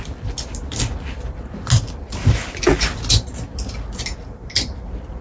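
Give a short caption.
Box cutter blade scraping and peeling live bark off a Japanese white pine branch: quiet, irregular scratchy clicks as the bark comes away easily.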